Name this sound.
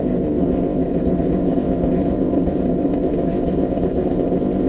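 motorcycle engine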